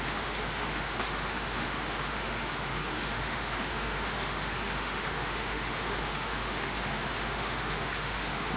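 Coconut-milk pork adobo simmering faintly in a frying pan: a steady low hiss with scattered small pops and crackles.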